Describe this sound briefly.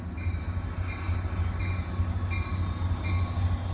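Caltrain EMD F40PH-2 diesel locomotive approaching with its engine droning, growing louder as it draws near and passes.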